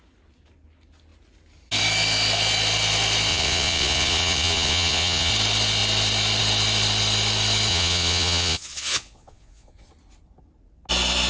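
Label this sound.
polisher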